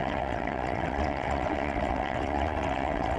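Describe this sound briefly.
Steady underwater rush of moving water around a submerged camera, with a few faint scattered ticks.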